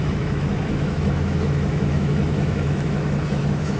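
Boat engine idling with a steady low hum.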